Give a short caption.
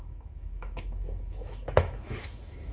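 Small clicks and scrapes of a soldering iron tip and a TV power-supply circuit board being worked and shifted on the bench, over a steady low hum.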